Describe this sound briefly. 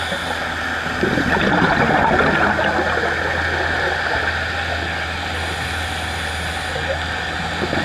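Underwater recording of a scuba diver breathing through a regulator.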